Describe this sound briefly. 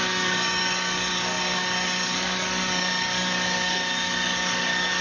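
Radio-controlled scale model helicopter, a Heli-Baby replica, hovering low: its motor and rotor give a steady whine at a nearly fixed pitch.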